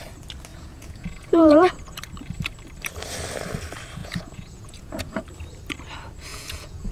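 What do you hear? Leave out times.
People eating with their hands: chewing and lip-smacking, heard as many short clicks.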